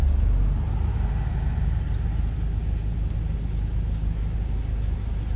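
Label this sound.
ambient rumble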